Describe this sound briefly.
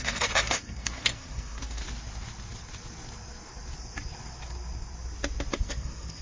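Hammer blows fixing a PVC conduit clamp to a plastered wall.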